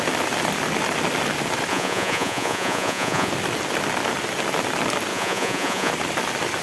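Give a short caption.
Heavy rain falling steadily on a paved lane and the leaves around it: a dense, even hiss that holds without a break.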